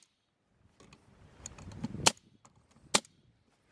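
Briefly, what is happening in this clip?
Bostitch pneumatic framing nailer firing nails into 2x4 lumber framing.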